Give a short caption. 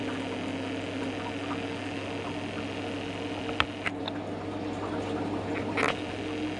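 Apple brandy distillate from a copper pot still trickling through a funnel into a glass jug, over a steady low hum. Occasional small sharp clicks throughout.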